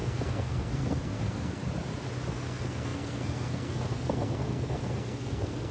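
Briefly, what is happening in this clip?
Wind buffeting the microphone over the rush of a boat's churning wake and choppy water, with the boat's engine as a steady low drone underneath.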